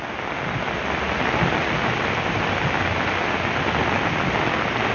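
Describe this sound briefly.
Torrential rain pouring onto a lake and a paved path, a loud, dense, steady hiss.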